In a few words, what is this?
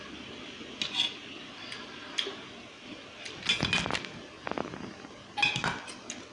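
cutlery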